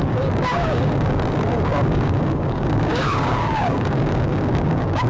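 Steady loud rush of road and wind noise from a moving car, as picked up by a dashcam microphone, with faint, indistinct voice-like sounds over it.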